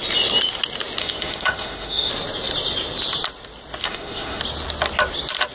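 Scattered small clicks and rustles from hands and a hand-held camera moving around the engine bay, over a faint steady hiss. The sharpest ticks come about one and a half and three and a half seconds in, with a brief cluster a little after five seconds.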